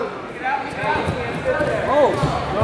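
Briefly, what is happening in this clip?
Wrestlers' shoes squeaking and scuffing on a wrestling mat in a large gym, with people talking around the mat.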